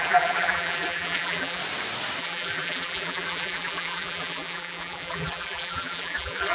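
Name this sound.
steam locomotive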